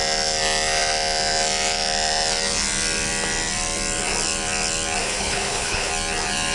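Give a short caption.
Electric dog-grooming clipper with a #5 blade running steadily with a buzzing hum as it shaves a Maltese's knotted, matting coat down short. Its tone shifts a little now and then as the blade works through the hair.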